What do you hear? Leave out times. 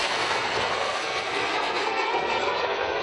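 Engine of an Iranian flying-wing drone copied from the RQ-170, flying past.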